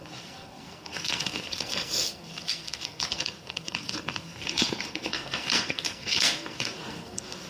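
Clear plastic packet crinkling as it is handled, a run of irregular rustles and crackles, the sharpest coming about four and a half to six and a half seconds in.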